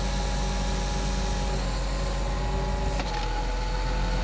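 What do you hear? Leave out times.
Diesel engine of a 2007 Case IH Magnum 305 tractor running steadily with a low rumble.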